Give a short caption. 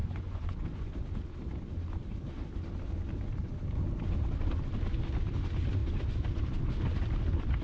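Mountain bike ridden over a wet trail, heard from a handlebar-mounted camera: a steady low rumble of wind on the microphone and tyres on the ground, with scattered clicks and rattles from the bike.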